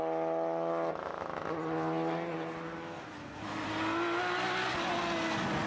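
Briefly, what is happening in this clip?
Rally cars at full throttle, one after another. A Renault Clio rally car's engine revs up through the gears.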